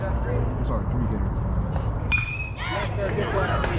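A metal baseball bat striking the ball a little past two seconds in: one sharp ping that rings briefly. Voices from the stands pick up right after.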